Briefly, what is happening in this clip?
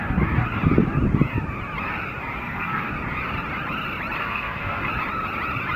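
A large colony of burrowing parrots calling continuously, a dense chorus of harsh screeching calls over a low rumble.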